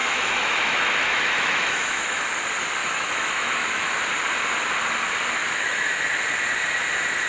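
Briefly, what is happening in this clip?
Traub automatic lathe running and cutting metal, a steady loud mechanical noise with a hiss.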